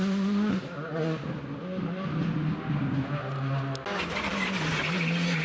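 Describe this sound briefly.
Rally car engines running hard through a tight bend, the pitch repeatedly rising under acceleration and dropping on each gear change and lift-off.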